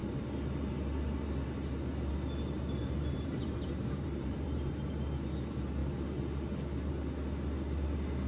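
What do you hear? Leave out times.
Steady low rumble, with a few short high chirps from barn swallows.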